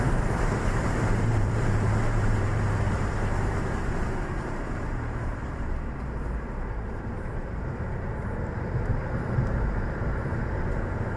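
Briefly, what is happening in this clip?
2014 Ford Fiesta ST's turbocharged 1.6-litre four-cylinder running hard at track speed, heard from inside the cabin along with tyre and wind noise.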